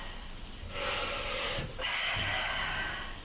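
A woman breathing hard from exertion, with three long breaths in and out; the second and third come back to back in the second half.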